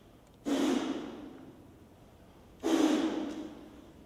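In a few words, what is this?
breathing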